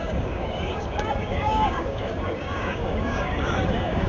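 Several people talking at once at a distance, their voices overlapping into a low babble over a steady low rumble.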